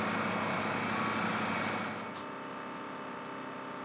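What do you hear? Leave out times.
Steady engine drone of a de-icing truck running.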